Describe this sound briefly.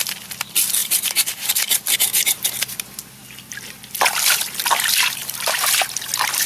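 Knife scraping the scales off a fish on a rock.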